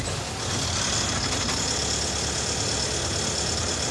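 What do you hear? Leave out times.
Engine of a heavy road vehicle running on the move, with tyre and road rumble, heard from inside its cab.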